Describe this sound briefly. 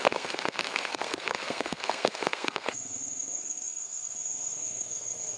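Heavy rain falling, a dense steady hiss full of sharp individual drop impacts.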